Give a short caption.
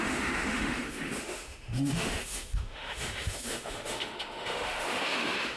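Gravel crunching under the pneumatic tyres of a Gorilla Carts poly garden dump cart loaded with gravel as it is pulled along a gravel path, with irregular knocks and rattles from the cart's frame and stones.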